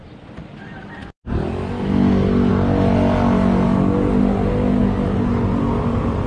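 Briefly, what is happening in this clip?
Street traffic with a motor vehicle engine running loud and steady close by.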